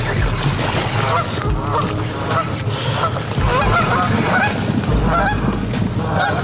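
Geese honking, a flock calling over and over in short rising-and-falling honks that grow busier about four seconds in.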